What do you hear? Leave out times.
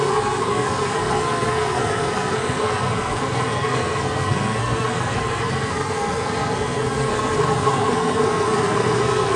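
A motor vehicle engine idling steadily.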